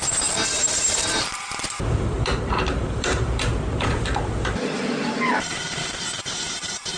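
Wood lathe cutting boxwood: a hollowing tool shearing inside the spinning piece gives a loud, even hiss of shavings for about two seconds. Then come a run of sharp metallic clicks as the scroll chuck is worked with its key, and near the end a lighter cut on the face of the piece.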